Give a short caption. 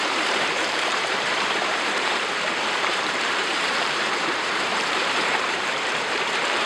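Muddy floodwater rushing and churning fast over a low ledge and down a flooded channel: a steady, loud rush of water.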